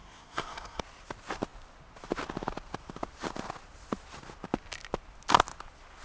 river Drava, Loka - stones, snow
Starše, Slovenia